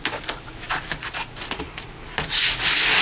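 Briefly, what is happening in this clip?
Hands handling self-adhesive foam edge strips and pressing them onto concrete and wood: several longer rasping rubs and peels.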